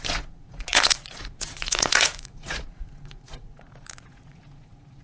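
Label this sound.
slime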